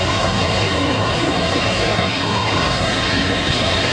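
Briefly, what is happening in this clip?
Milwaukee Road 261, a 4-8-4 steam locomotive, rolling slowly past at close range: steady running noise with several thin high tones that shift in pitch.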